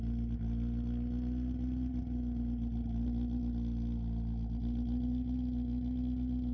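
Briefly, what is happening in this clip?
A rally car's engine running, a Renault Clio.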